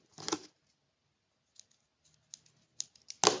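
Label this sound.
scissors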